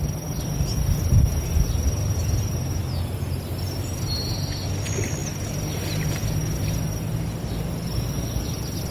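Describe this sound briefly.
Lakeside ambience: a steady high-pitched insect trill that breaks off a few times, over a low rumble of wind on the microphone.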